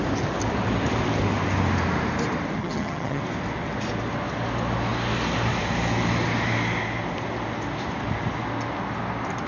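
Steady road traffic noise with the low hum of an engine running.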